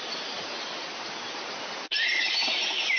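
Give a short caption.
Young great spotted woodpecker begging from inside the nest hole: a rapid, continuous chatter of high calls.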